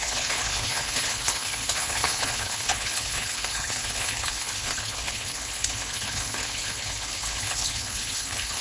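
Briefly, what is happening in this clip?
Bok choy pan-searing in a hot skillet with a steady sizzle, with occasional light clicks of metal tongs turning the pieces.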